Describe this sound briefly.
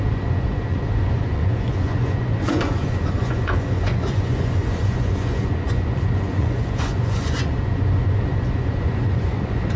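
A CD player's case being handled: a few scattered clicks and knocks as the last Torx screw is taken out and the cover is lifted off the chassis. Under them runs a steady low hum with a faint, steady high whine.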